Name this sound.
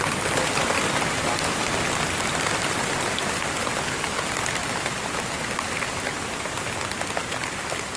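rain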